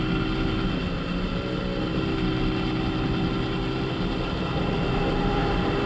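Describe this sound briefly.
Dafra Super 50cc motorcycle's small engine running steadily at cruising speed on the highway, with road noise.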